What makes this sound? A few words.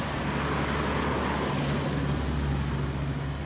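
vehicle engine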